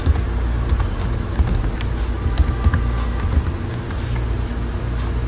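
Computer keyboard keys being typed in a quick, irregular run that stops about three and a half seconds in, over a steady low hum.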